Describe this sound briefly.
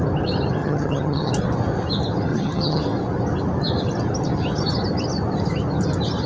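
Small birds chirping over and over in short, quick notes over a steady low background noise.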